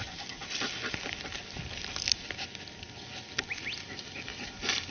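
Young gray wolf panting faintly close to the microphone.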